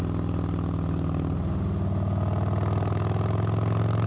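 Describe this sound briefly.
2017 Harley-Davidson Road Glide Special's Milwaukee-Eight 107 V-twin running at highway speed.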